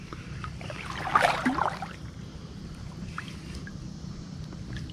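Shallow seawater sloshing around someone wading over a reef flat, with a brief louder splash about one and a half seconds in.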